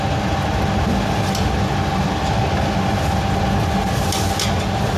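A steady low machine hum with a thin whine running through it, and a few light clicks of a metal spatula against the aluminium pot as the cooked biryani rice is turned over.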